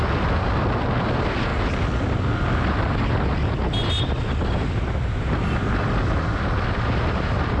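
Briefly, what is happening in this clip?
Motorcycle engine running under way in city traffic, its note rising and falling as the rider speeds up and slows.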